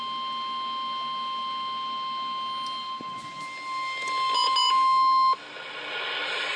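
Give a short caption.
NOAA Weather Radio's 1050 Hz warning alert tone sounding through a weather radio's speaker: one steady tone, the signal that a warning-level alert is about to be read.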